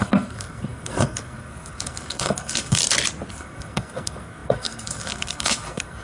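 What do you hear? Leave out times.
Clear plastic wrap being torn and pulled off a cardboard box, crinkling, with scattered short sharp taps and scrapes.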